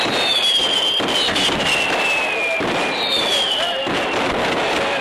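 Vedikettu fireworks barrage: a dense, continuous run of firecracker bangs with no let-up. Shrill whistles falling in pitch recur about every second and a half.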